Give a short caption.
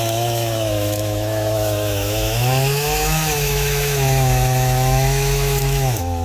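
Gasoline chainsaw cutting wood.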